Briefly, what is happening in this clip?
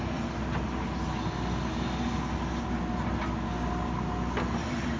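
JCB backhoe loader's diesel engine running steadily while the backhoe arm digs out soil and roots. There are a few faint knocks.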